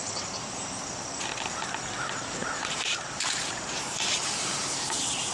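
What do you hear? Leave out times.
Outdoor ambience: a steady high insect drone, with birds calling now and then in short two-note calls and a few harsher, rasping calls.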